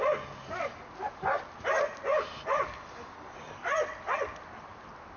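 Puppy barking in short, high barks, about nine in quick succession, with a pause of about a second before the last two.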